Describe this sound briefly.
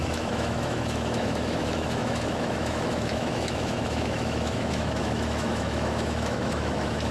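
Ford Dexter tractor's engine running steadily under load while it drives and tows a Massey Ferguson 15 small square baler picking up hay, with the baler's mechanism rattling along beneath the engine.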